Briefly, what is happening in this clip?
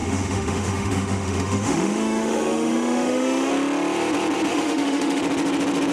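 A single-turbo Fox-body Ford Mustang drag car's engine revving loudly in two long rising-and-falling pulls.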